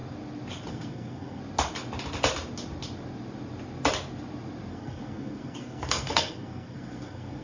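Keystrokes on a computer keyboard: a scattering of sharp key clicks, some in quick little runs, over a low steady hum.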